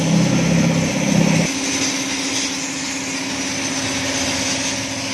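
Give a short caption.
A motor running steadily.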